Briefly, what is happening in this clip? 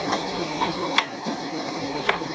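Irregular metal clanks and knocks from burned RV wreckage being loaded onto a tilted rollback tow-truck deck, over the steady running of the truck.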